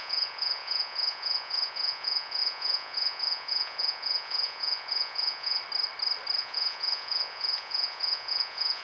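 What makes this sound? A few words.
cricket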